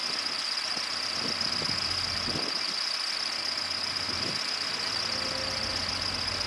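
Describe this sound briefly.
An engine runs steadily with a high, even whine.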